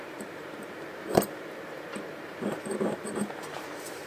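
Small metal tools handled on a blued steel bar during marking out: one sharp click about one and a half seconds in, then a few faint light knocks and scrapes as the engineer's square and scriber are moved.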